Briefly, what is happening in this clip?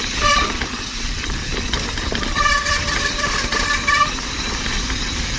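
Mountain bike riding over a rocky jeep trail: a steady low rumble of rolling and wind noise.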